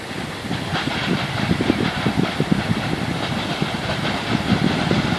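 PKP class Ol49 steam locomotive approaching with a train, its exhaust chuffing and growing louder as it nears.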